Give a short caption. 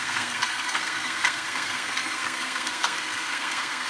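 Countertop blender running, its motor blending ice, pawpaw, yoghurt and water into a smoothie.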